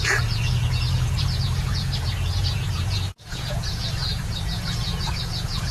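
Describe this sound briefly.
Steady low rumble of a fast-flowing, swollen creek, with a bird chirping in quick, even repeats throughout.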